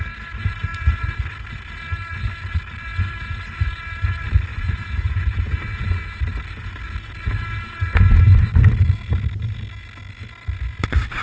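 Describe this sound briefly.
Align T-Rex 550 electric RC helicopter heard from its onboard camera: a steady high motor and gear whine over gusty low rumble of rotor wash buffeting the microphone.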